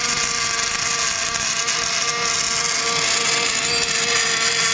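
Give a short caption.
Robotic gas-shielded wire-feed (MIG/MAG) welding arc making a steady hiss as the torch runs a seam on a steel bucket, over a steady pitched machine hum.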